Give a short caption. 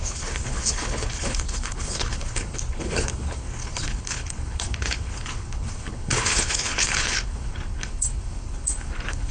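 Handling of a leather wallet: paper bills and leather rustling in three short bursts, with scattered sharp metal clicks and clinks from its snap fastener and steel wallet chain.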